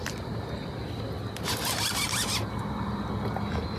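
A fishing reel clicking rapidly for about a second, midway, while a heavy fish is fought on a bent rod, with a single click just before.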